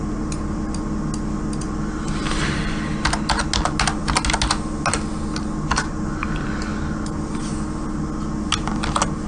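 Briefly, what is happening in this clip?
Typing on a computer keyboard.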